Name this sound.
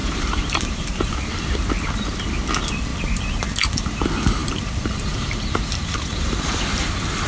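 campfire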